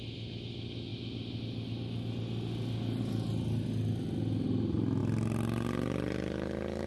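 Motorcycle engine growing louder as the bike approaches and comes close, then a motorcycle's engine note climbing in pitch as it accelerates near the end.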